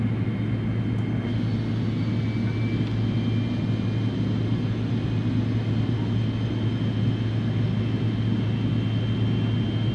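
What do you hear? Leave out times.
Boeing 777-300ER's GE90 jet engines at low ground thrust, heard from inside the cabin: a steady low rumble with a faint high-pitched whine that wavers slightly in pitch.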